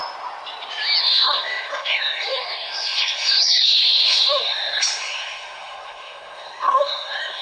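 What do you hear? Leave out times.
Forest birdsong: many birds chirping and calling together over a steady hiss.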